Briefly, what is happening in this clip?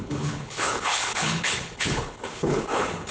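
Large corrugated cardboard boxes rubbing, scuffing and bumping against each other as they are lifted and stacked into a tower, in a series of short scrapes and rustles.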